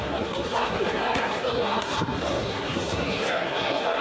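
Crowd voices shouting and calling out during a boxing bout, with several sharp thuds of gloved punches landing; the loudest comes a little past halfway.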